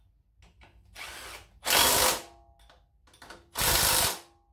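Red cordless electric ratchet running in three short bursts, the first quieter and the other two louder, with small clicks between, as it runs down the mounting bolts of a newly fitted air-con compressor.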